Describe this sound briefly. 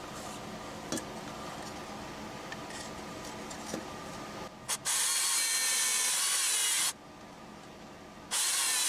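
Cordless drill-driver running in short bursts.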